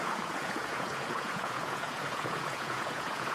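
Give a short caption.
Small forest stream flowing: a steady, even rush of water.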